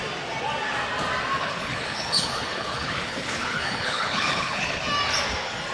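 A basketball bouncing on a hardwood gym floor during a free-throw routine, under faint crowd chatter echoing in the hall. A brief high squeak comes about two seconds in.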